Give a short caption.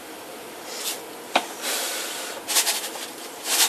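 Light knocks and clinks as a spoon and bowls are handled in a stainless steel sink.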